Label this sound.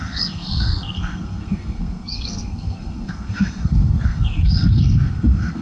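birds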